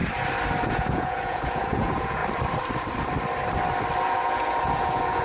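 Footsteps in snow, roughly one a second, as a person walks across the ice. A steady whine of several tones runs through most of it and cuts off near the end.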